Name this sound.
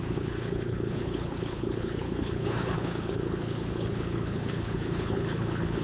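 engine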